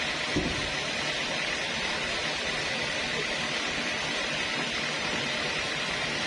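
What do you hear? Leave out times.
Homemade band sawmill running steadily, its blade sawing a mahogany log lengthwise into boards.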